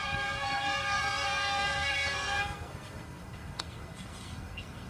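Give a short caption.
Air horn of a Pakistan Railways GEU-20 diesel-electric locomotive sounding two long chord blasts as the train approaches.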